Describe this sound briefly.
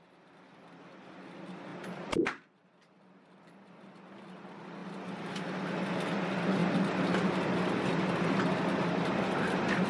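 Five handgun shots at an indoor range, spaced irregularly, each a sharp crack with a short echo.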